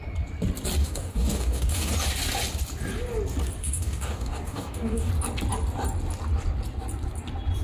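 Labrador dog panting and moving about, with wind rumbling on the microphone.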